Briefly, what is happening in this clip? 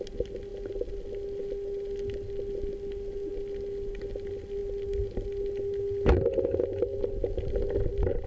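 Underwater ambience picked up by a camera in a waterproof housing: a steady low hum over a water rumble.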